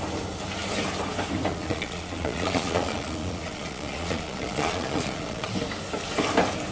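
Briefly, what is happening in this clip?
Mutton and masala frying in an aluminium pressure cooker while being stirred with a spatula: a steady sizzle broken by irregular scrapes and knocks of the spatula against the pot. This is the bhuna stage, with the meat being browned in the spice paste on medium flame.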